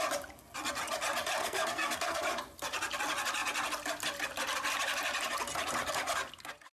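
A utensil scraping rapidly against a nonstick pan as raw eggs are beaten and scrambled in it, many quick strokes a second with two brief pauses, stopping abruptly near the end.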